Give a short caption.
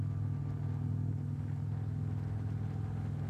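Kawasaki Vulcan cruiser motorcycle running steadily while riding down the road, a low engine hum mixed with wind noise.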